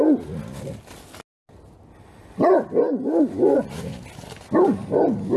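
Great Pyrenees barking: a few barks at the start, then two quick runs of four or five barks each, about two and a half and four and a half seconds in.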